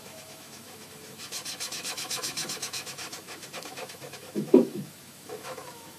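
Felt-tip pen scribbling back and forth on paper, colouring in a letter with rapid, even strokes for about three seconds. A brief vocal sound comes near the end.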